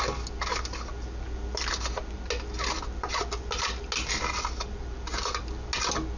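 Wooden spoon scraping out a small glass bowl into a stainless steel saucepan, with light irregular clicks and scrapes of wood on glass and metal.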